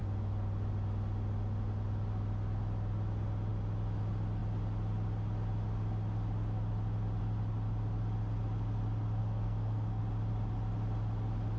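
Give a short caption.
Engine and exhaust of a 1973 Ford F350 pickup heard from inside the cab while driving, with road noise.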